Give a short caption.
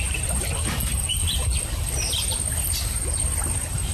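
Light sloshing of water around a submerged bamboo fish trap as hands work at its base.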